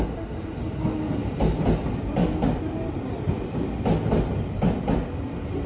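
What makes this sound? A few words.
electric train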